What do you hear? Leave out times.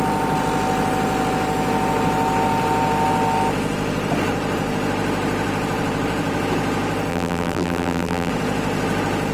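Diesel generator and electric Wood-Mizer LT70 sawmill running steadily between cuts, with no log being sawn.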